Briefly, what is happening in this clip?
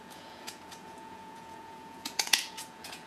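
Scissors snipping into thin cardboard: a few short, sharp cuts.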